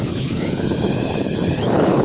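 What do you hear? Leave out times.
Electric drill boring a spade bit through a wooden broom handle.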